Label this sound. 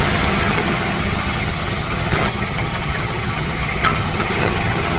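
diesel locomotive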